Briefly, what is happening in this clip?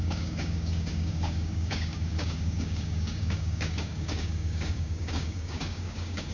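Diesel train running with a loud, steady low engine hum. Past the midpoint, wheels click over rail joints more and more often as the train rolls.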